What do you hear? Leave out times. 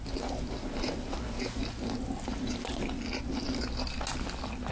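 Close-miked chewing of stir-fried pork cartilage, with frequent sharp, irregular crunches as the gristle is bitten through, over a faint steady low hum.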